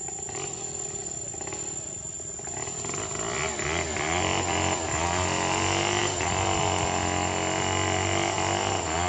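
A motor engine running, growing louder about a third of the way in with its pitch wavering, then cut off abruptly near the end.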